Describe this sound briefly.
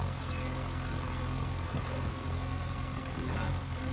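Heavy machine engine idling with a steady drone, with a couple of short knocks over it.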